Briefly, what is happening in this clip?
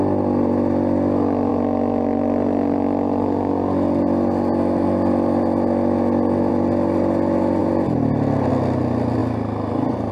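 Quad bike (ATV) engine running steadily under load while towing a train of sleds over snow.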